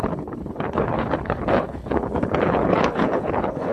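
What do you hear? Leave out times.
High wind buffeting the microphone.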